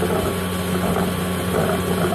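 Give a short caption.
Ecovacs Deebot X1 Omni base station running a cleaning-station cycle.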